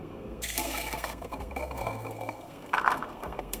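Water sounds from a pot of azuki beans cooking in water, louder for about a second near the start and again briefly near the end.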